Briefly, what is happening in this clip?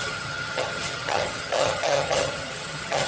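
Chalk writing on a chalkboard: about a dozen short, irregular scratchy strokes and taps as letters go up, over a steady low hum.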